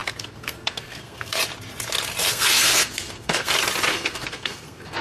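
Plastic poly mailer rustling and crinkling as its sealed flap is peeled open and the plastic bags inside are slid out: a run of irregular crackly swishes, loudest around the middle.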